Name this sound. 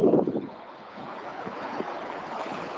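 train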